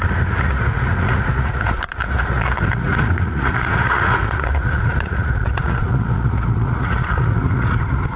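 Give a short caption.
Wind buffeting a GoPro camera carried aloft on a kite line: a loud, continuous low rumble with frequent sharp clicks and knocks as the camera swings on the line.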